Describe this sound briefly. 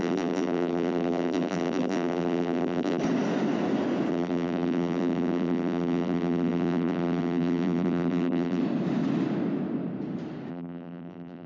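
R160B subway train pulling out of the station: a stepped electric propulsion whine as it starts.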